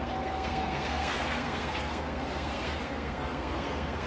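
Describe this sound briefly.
Steady room noise.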